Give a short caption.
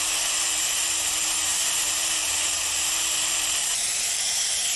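Power tool running steadily while resurfacing the steel blades of tailor's shears to take off pitting and discoloration, with a continuous hiss and a steady hum.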